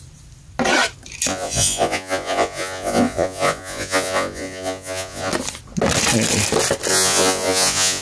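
Plastic shrink-wrap being slit and torn off a cardboard box of baseball cards, crinkling and crackling in fits and starts, loudest from about five and a half to seven and a half seconds in.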